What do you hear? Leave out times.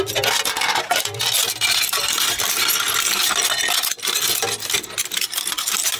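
Twin-shaft shredder grinding up a dinner plate.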